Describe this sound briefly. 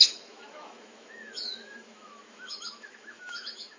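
Canary and cililin birdsong.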